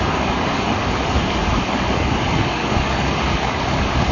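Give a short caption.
Ara Falls, a man-made waterfall, rushing steadily down rock ledges.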